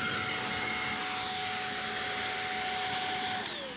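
Shark Rocket HV292 corded handheld vacuum's single-speed 500-watt motor running with a steady whine at a noise level that is not that excessive. About three and a half seconds in it cuts out, and its pitch falls as the motor winds down.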